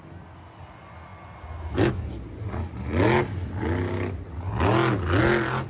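Monster truck's supercharged V8 engine revving in a series of quick rising-and-falling blips. There is a sharp bang about one and a half seconds in, just before the revving starts.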